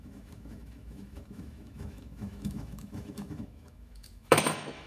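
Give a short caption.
Metal hand tools clicking and clinking against a scooter's two-stroke engine as the cylinder head is worked loose with a socket wrench.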